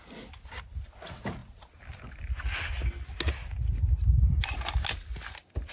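Rustling and bumping as a person sits down at a wooden picnic table and handles a CZ 75B pistol, with scattered small clicks and one sharp, loud click about four and a half seconds in.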